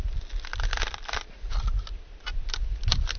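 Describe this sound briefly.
Machete chopping and prying at the bark of a coconut palm trunk: irregular sharp strikes of the blade into the fibrous wood, with crackling and tearing as strips of bark are split away.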